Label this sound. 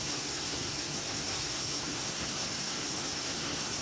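lathe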